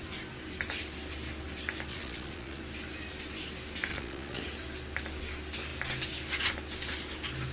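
Handheld controller of an LED facial mask giving short, high beeps with a small click as its buttons are pressed, eight times at uneven intervals, each press switching the mask's light colour or mode. A low, steady hum runs underneath.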